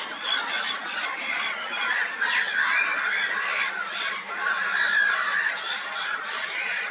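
Black-headed gulls calling: many harsh, overlapping calls with no break.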